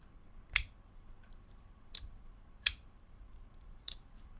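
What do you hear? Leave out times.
Front-flipper pocket knife with a titanium liner lock and ceramic bearings being flicked open and closed repeatedly.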